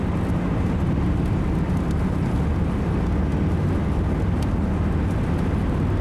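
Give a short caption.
Steady low rumble heard inside the cabin of an Airbus A380 taxiing, its engines at taxi power and its wheels rolling over the taxiway.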